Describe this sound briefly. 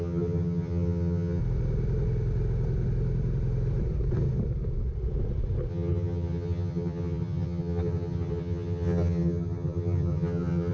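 Suzuki SV650S 645 cc V-twin engine running under way, recorded close to the fuel tank, over steady wind and road noise. The engine note rises a few times as the bike accelerates.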